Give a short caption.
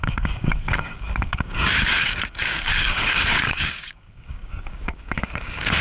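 Rustling, scraping and knocking on a GoPro strapped to a wet dog as the dog rolls and rubs through grass.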